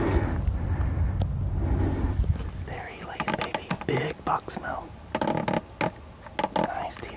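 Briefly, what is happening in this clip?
A low steady rumble with soft whispering.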